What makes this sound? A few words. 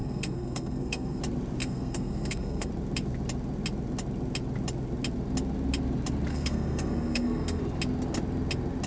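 car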